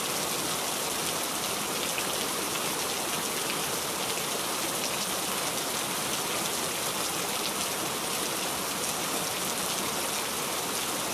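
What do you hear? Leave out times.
Heavy rain falling steadily: an even hiss with scattered faint drop ticks.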